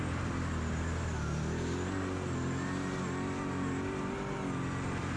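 Kawasaki KVF 750 Brute Force ATV's V-twin engine running under varying throttle, its pitch rising and falling repeatedly. A steady rushing noise runs underneath.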